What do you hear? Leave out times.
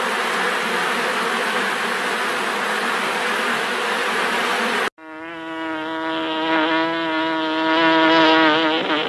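Honey bees buzzing: a close, pitched buzz that wavers in pitch and loudness.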